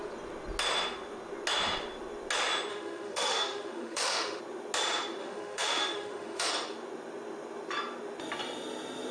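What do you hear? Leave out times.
Sledgehammer blows struck by a striker onto a smith's handled tool on a white-hot steel block on the anvil, forging a spoon swage by hand.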